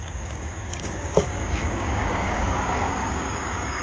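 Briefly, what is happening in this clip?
A chef's knife cutting grilled octopus and knocking on a plastic cutting board.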